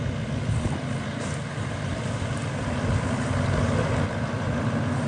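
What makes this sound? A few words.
pickup truck engine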